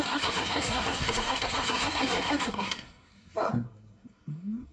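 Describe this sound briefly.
1973 Pinzgauer's air-cooled four-cylinder petrol engine cranking over on its starter in an even, fast rhythm without catching, while fuel from the newly replaced pump is still filling the filter.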